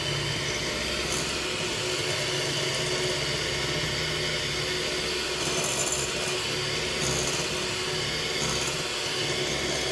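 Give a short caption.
Electric hand mixer running steadily, its beaters whisking oil and ground sugar in a glass bowl: a motor hum with a high, even whine.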